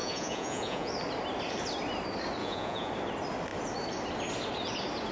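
Several birds calling, with many short chirps and whistles, over a steady background rush.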